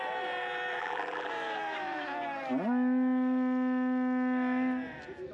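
A group of voices, children and a man, yelling together, their pitch sliding down. About two and a half seconds in, one deep voice swoops up and holds a single long, loud yell for a couple of seconds before it breaks off.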